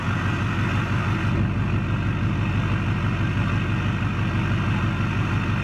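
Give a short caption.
LBZ Duramax 6.6-litre V8 turbodiesel being started.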